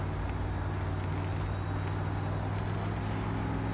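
1991 Chevrolet Camaro Z28's 5.0-litre V8 running steadily in second gear on the road, a low engine drone under tyre and road noise, heard from inside the cabin.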